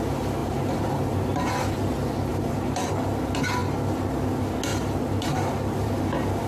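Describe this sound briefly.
Wooden spatula stirring pechay, carrot and fried tofu in a pot, with scattered knocks of the spatula against the pot over a steady low sizzle from the simmering food.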